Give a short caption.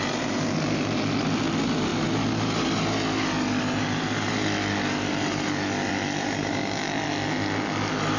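Several dirt-track racing go-kart engines running together around the oval, a steady drone of small engines whose pitch rises and falls as the karts pass.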